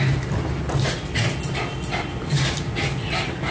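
A white pet dog making short, irregular sounds, a couple each second.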